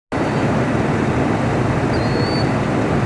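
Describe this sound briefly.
Steady outdoor road traffic noise, an even wash of passing cars.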